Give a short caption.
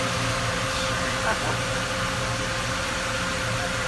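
Ferry engine running steadily, a constant low hum with a thin steady tone above it, under faint voices of passengers.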